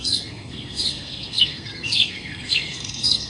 Hálkova, Česká Lípa - Ptáci / Birds
Česká Lípa city, housing estate Slovanka, morning birds singing from window of my home. Tascam DR-05x with build-in microphones, cutting in Audacity.
Severovýchod, Česká republika